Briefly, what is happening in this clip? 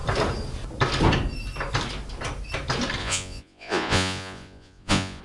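Pontiac GTO's heavy steel car door being worked and swung, with rattling and scraping.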